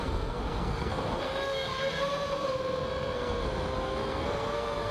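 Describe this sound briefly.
Mini quadcopter's electric motors and propellers whining, picked up by its onboard camera.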